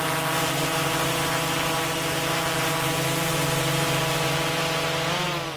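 Quadcopter drone hovering, its propellers giving a steady buzzing whine; about five seconds in the pitch dips and then climbs as the drone moves off.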